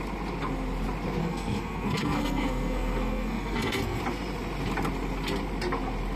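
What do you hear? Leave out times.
JCB backhoe loader's diesel engine working steadily as the backhoe digs, with a few sharp knocks.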